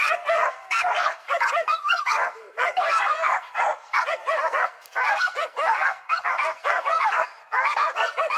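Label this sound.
dog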